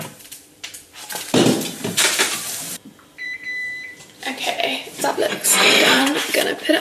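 Spatula and frying pan clattering while a cheese toastie cooks on the hob. There is one loud knock about one and a half seconds in, and a short faint beep in a quiet moment near the middle.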